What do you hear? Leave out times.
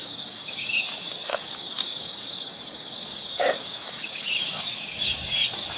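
Steady, high-pitched chorus of insects.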